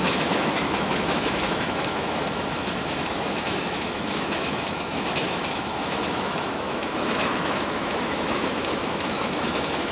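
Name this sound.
freight train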